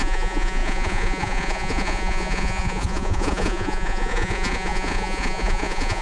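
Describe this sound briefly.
Traxxas X-Maxx RC monster truck driving, heard from on board.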